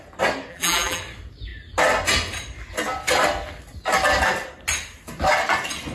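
Metal shovel scraping along a goat stall's floor as soiled hay bedding is scooped up, in repeated strokes.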